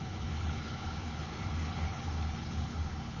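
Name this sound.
kestrel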